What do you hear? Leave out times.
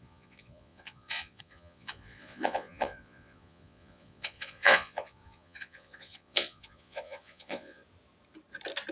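Plastic parts of a toy train engine being handled and pulled apart: scattered clicks and knocks of plastic on plastic.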